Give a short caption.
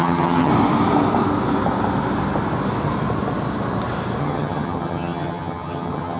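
Outdoor crowd murmur from the stands.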